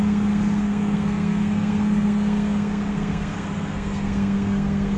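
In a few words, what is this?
vehicle engine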